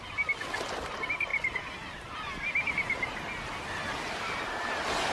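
Ospreys calling in short runs of rapid, high whistled chirps, three runs in the first three seconds, over a steady outdoor hiss of wind and water. A louder rush of noise comes about five seconds in.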